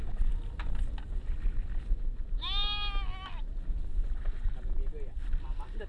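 A sheep in a passing flock bleats once near the middle, a single call lasting about a second, over a steady low rumble.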